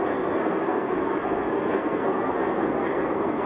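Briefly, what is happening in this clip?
Metro train (81-717/714 cars) running, heard inside the car: a loud, steady running noise from wheels and motors with a steady whine.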